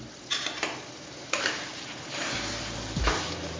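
Stirring in a metal kadai of frying masala curry with curd just added: several scrapes of the utensil against the pan over a low sizzle.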